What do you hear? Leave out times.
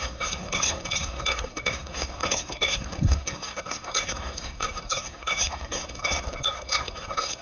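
A metal spoon stirs and tosses fried tilapia laab in a glass bowl, making irregular clinks and scrapes against the glass.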